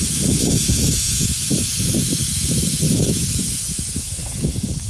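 Steady high hiss of air escaping from a punctured pickup truck tire, with an uneven low rumble underneath.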